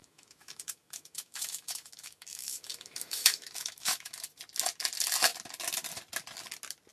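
A hockey card pack being torn open and handled: the wrapper tears and crinkles in irregular bursts, with small clicks and rustles as the cards are pulled out and shuffled.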